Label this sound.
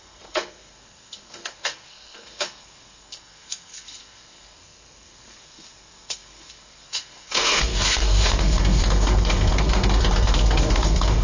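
motorcycle engine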